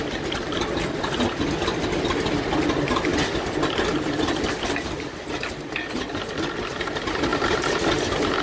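Antique cast-iron wood lathe running with a steady, rapid clatter while a freshly turned wooden baseball bat spins in it, being waxed by hand with a rag.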